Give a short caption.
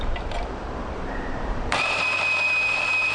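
Coffee beans rattling into the plastic hopper of a Raccea 60 mm flat-burr electric grinder.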